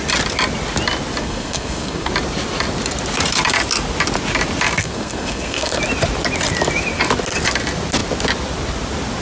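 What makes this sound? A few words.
wire cutters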